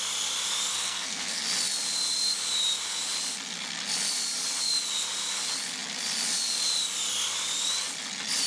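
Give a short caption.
Angle grinder with a sanding disc running with a high motor whine that sags in pitch and recovers again and again as a chip on a circuit board is pressed against the disc and ground down in layers.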